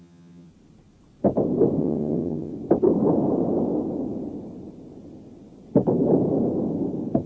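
A Shaolin staff cracking sharply about five times, starting about one and a half seconds in. Each crack is followed by a rush of noise that fades over a few seconds.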